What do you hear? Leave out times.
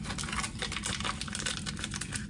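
Dishes and utensils clinking: scattered single knocks and clinks.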